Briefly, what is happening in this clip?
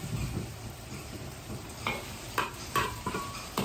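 A cake of boiled noodles frying in oil in an iron wok, sizzling steadily. Two spells of rapid metal clinking, and a few short low rumbles.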